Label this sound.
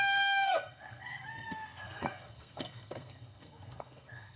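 rooster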